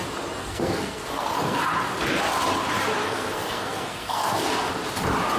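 Bowling alley din: balls rolling and pins clattering on the lanes, with a few sharp thuds and crashes over background voices.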